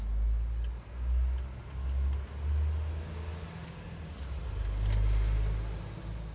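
Steel clutch plates and friction discs clinking lightly against metal as they are handled and seated inside an automatic transmission case. Several dull, low rumbles from handling are louder than the clinks.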